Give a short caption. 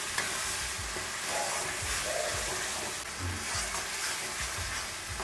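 Soaked moong dal sizzling in hot oil and spice paste in a kadai while a metal spatula stirs it, scraping against the pan now and then. This is the dal being sautéed in the masala.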